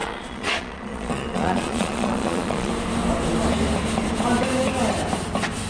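Wooden straightedge scraping and rubbing across fresh cement plaster as the surface is levelled, with a sharp knock about half a second in.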